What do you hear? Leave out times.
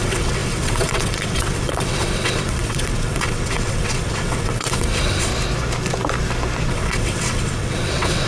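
Hands crushing and crumbling dry reformed gym chalk into powder: irregular crunching and crackling with a few sharper, louder snaps as pieces break, over a steady low hum.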